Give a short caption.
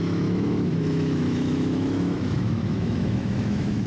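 Rear-wheel-drive ice race car engines running hard, their pitch rising and falling again and again as the cars accelerate down the straights and lift for the corners.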